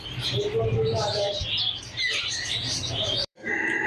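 Caged parrots and other small birds chirping and calling together, over a low steady hum and indistinct voices. The sound drops out completely for a moment near the end.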